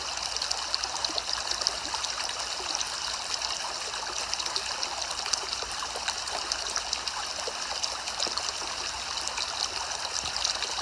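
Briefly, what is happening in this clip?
Steady soft rain: an even hiss of many fine drops that does not change.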